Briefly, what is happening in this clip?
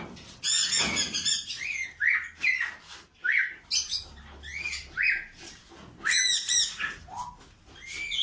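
Parrots calling: a steady run of short squawks and chirps, many of them rising and falling in pitch.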